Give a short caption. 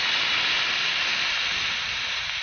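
Potassium nitrate and sugar mixture burning with a steady, loud hiss.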